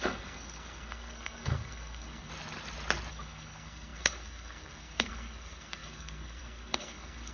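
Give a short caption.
Chicken and mushroom sauce simmering and sizzling in a frying pan, with a dozen or so sharp taps and clicks scattered through it, over a steady low hum.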